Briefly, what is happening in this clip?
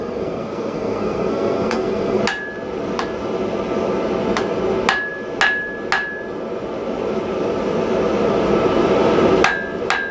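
Hand hammer striking red-hot wrought iron on an anvil, eleven blows in short groups of two or three with pauses between, the anvil ringing briefly after each blow. A steady rushing noise runs underneath.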